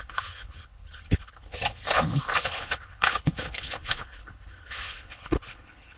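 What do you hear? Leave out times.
Paper rustling and crackling as a loose old book page is handled, folded and creased by hand, in short irregular bursts with scattered sharp crackles.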